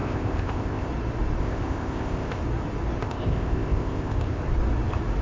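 A few faint computer mouse clicks, spaced irregularly, over a steady low background hum.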